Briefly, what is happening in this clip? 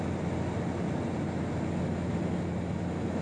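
Cabin noise of a de Havilland Turbine Otter's GE H80 turboprop engine and propeller in flight, a loud, steady drone.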